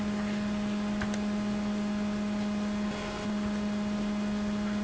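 Steady electrical hum in the recording: one low, even drone with a fainter higher tone above it, over faint hiss.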